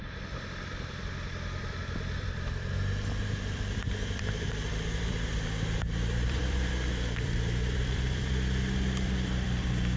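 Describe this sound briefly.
Engine of a six-wheeled off-road truck running hard under load as it climbs a muddy trail. It starts after a moment of silence.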